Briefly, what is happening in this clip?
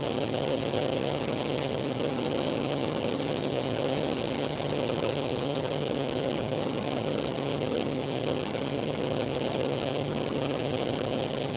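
Air Tractor 402B's Pratt & Whitney PT6A turboprop engine and propeller running at steady power in flight, heard from inside the cockpit as a constant loud drone with a steady high whine.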